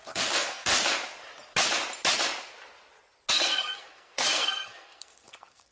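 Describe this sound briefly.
Pistol shots fired in quick pairs and short strings.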